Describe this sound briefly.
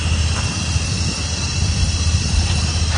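Pressure washer spraying a sodium hypochlorite and surfactant solution through a long-range soap nozzle on a J-rod wand. A steady hiss of spray sits over the machine's low steady hum, pushing about 6 gallons per minute at about 40% power.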